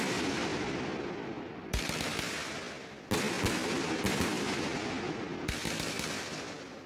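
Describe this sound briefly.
A 200-gram, 25-shot fanned salute cake firing its shots in sequence.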